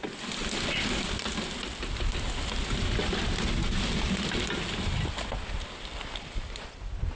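Tall grass and brush crackling and rustling against a hand-towed rail bike as it is pulled along an overgrown track, with scattered sharp clicks. It dies down near the end.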